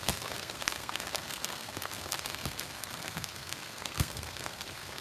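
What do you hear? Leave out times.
Large bonfire of thin dry branches burning, crackling with many sharp pops over a steady hiss.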